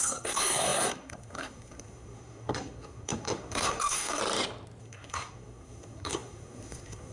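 Cordless power driver with an 8 mm socket running in two short bursts, about a second at the start and half a second about three and a half seconds in, backing out the screws that hold a plastic grille. Light clicks of plastic and metal being handled in between.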